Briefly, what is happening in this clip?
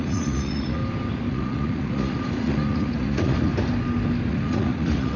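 Garbage truck running as it moves along the street.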